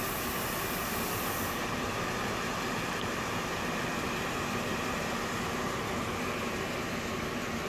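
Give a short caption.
ÖBB class 5047 diesel railcar running into the station and slowing past alongside the platform, its engine and wheels rumbling steadily.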